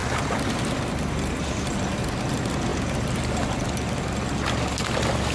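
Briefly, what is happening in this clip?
Boat motor running steadily.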